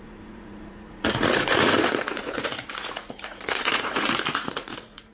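Crinkling of a plastic snack bag of Reese's Popcorn being pulled from a cabinet shelf packed with chip bags. The crinkling starts about a second in and comes in two long spells.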